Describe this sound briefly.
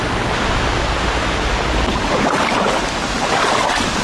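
Steady heavy rain, heard in a chain of short clips that each start and stop abruptly.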